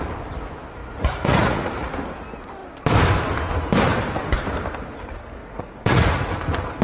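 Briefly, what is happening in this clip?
Aerial firework shells bursting overhead.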